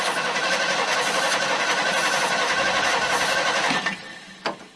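Starter cranking the 390 V8 of a 1974 Ford F-350, steady and without the engine catching, then stopping suddenly about four seconds in; a single clank follows shortly after.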